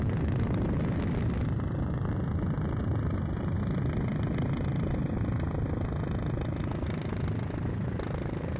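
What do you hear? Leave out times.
Steady, loud engine and rotor noise heard from inside a helicopter cabin in flight.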